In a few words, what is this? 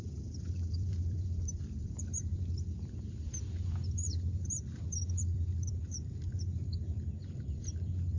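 birds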